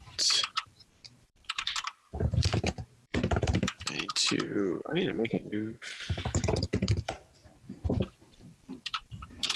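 Typing on a computer keyboard: irregular runs of key clicks, with a short laugh a little past the middle.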